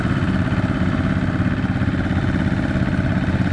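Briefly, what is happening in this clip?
Single-cylinder diesel engine of a two-wheel walking tractor running loudly and steadily under load as it pulls a loaded trailer through paddy mud.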